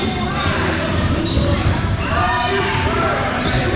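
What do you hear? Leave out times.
Foam dodgeballs thumping and bouncing on a hardwood gym floor amid players' shouts and calls during play.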